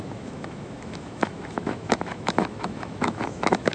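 Handling noise: irregular sharp clicks and taps as something is fumbled against the recording device, sparse at first and coming faster in the second half.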